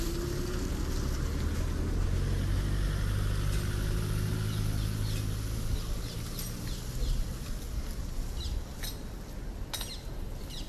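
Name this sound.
motorboat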